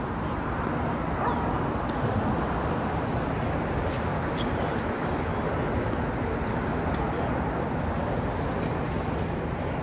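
Steady traffic rumble from an elevated highway overhead, with several sharp pops of tennis rackets striking the ball every second or two during a baseline rally.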